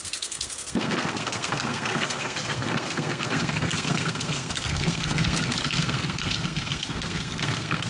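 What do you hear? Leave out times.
Insects chirping in a fast, even, high-pitched pulse.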